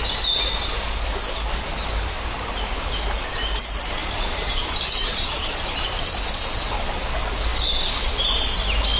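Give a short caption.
Birds chirping off and on in short high calls, over a steady low rumble and hiss of background noise.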